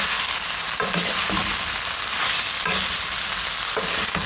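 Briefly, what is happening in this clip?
Squash and black fungus mushrooms sizzling in a hot pan while a wooden spatula stirs them, with frequent short knocks and scrapes of the spatula against the pan.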